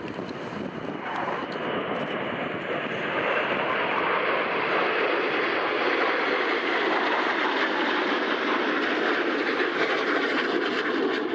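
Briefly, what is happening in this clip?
Jet engines of a formation of aerobatic jets flying a display.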